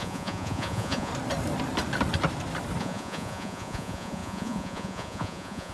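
Narrow-gauge steam locomotive moving slowly with steam hissing, its wheels clicking and knocking over the rails and pointwork in the first couple of seconds, then a steadier hiss and rumble.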